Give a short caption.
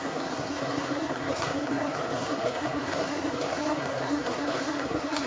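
Electric rice-flour mill running, grinding soaked rice into flour.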